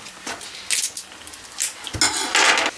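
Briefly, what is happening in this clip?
Plastic wrapping on a round cheese being picked at and torn open, heard as a few separate crinkles and rips with pauses between them.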